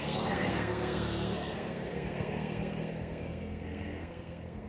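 A motor vehicle's engine going past on the road, its steady hum fading gradually.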